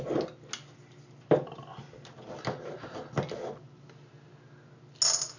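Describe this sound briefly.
Handling noises on a workbench: scattered knocks and clicks of a plastic measuring cup, a kitchen scale and a metal tool being picked up and set down.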